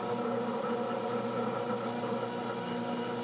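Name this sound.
faceting machine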